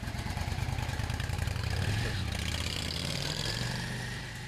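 Yamaha 650 Silverado's V-twin engine running as the motorcycle rides off. It grows louder to a peak about three seconds in, then fades.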